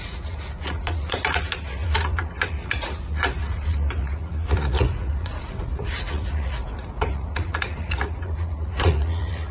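Irregular small metal clicks and taps as bolts are fitted and turned with a hex key in a 3D printer's aluminium extrusion frame, with one louder click near the end, over a steady low hum.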